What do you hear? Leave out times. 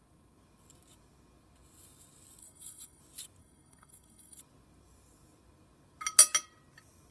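Craft knife cutting and scraping into apple flesh in short, soft scratches.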